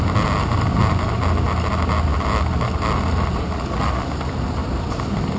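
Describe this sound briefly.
Wind and road noise on a handlebar-mounted action camera riding a bicycle through city traffic, with cars passing alongside.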